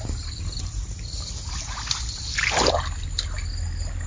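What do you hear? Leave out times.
Shallow muddy water sloshing and splashing irregularly as someone wades and gropes with their hands along the bank.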